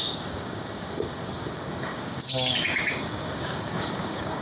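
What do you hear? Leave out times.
Summer tanager calling.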